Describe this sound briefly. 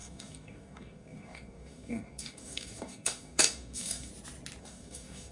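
Close-miked chewing and biting of a cheeseburger and steak fries: many small wet mouth clicks and soft crunches over a low steady hum.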